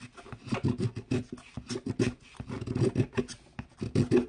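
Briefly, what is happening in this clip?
SOG Flashback Mini folding knife's blade whittling a stick of wood: a steady run of quick, irregular scraping strokes as it shaves and digs into the wood, with small sharp clicks between them.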